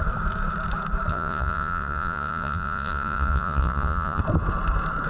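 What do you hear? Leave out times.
Boat engine heard underwater as a steady whine over a low rumble.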